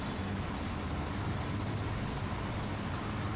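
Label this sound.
animal chirps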